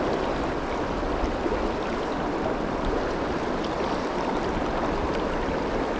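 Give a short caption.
Shallow mountain river rushing over rocks in a riffle, a steady close wash of water.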